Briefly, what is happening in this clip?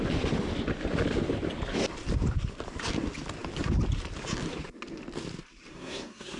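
Wind buffeting the microphone while cross-country skiing over snow.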